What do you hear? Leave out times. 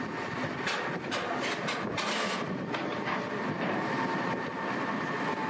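Wheel loader's diesel engine running as the machine creeps along a railway flatcar.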